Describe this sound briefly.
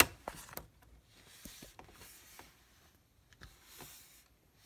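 Plastic frame clips on an LCD TV panel being pried loose with a plastic pry tool: scattered clicks and scraping.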